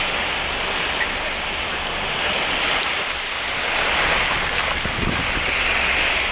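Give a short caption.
Wind on the microphone over the wash of sea waves around a small boat.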